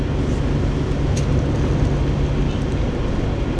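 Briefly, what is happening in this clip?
Steady engine and tyre noise of a car driving at around 45 km/h, heard from inside the cabin, with a steady low drone.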